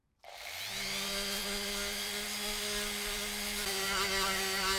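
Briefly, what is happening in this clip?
High-speed handheld rotary tool spinning a polishing wheel against small lighter parts.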